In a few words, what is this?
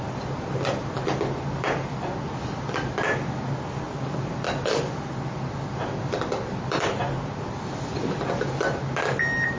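squishy toy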